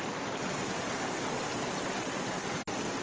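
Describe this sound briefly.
Shallow rocky stream running steadily.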